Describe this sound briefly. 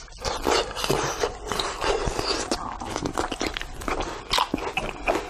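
Rambutans being eaten close to a clip-on microphone: the fruit bitten and chewed in a dense run of small crunches and clicks.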